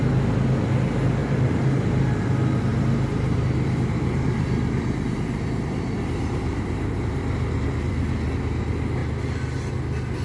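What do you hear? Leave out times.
Diesel locomotives of a Union Pacific freight train working hard up a grade.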